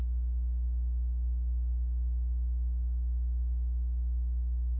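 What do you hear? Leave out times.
Steady electrical mains hum: a constant low hum with a ladder of fainter buzzing overtones above it, unchanging throughout.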